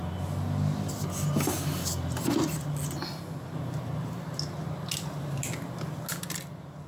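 Eggs being cracked one at a time: a handful of sharp shell clicks and crunches over a low steady hum, the loudest about two and a half seconds in.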